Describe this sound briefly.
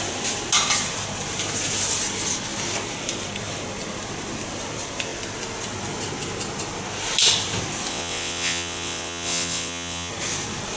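Hairdressing scissors cutting wet hair: a few quiet, scattered sharp snips.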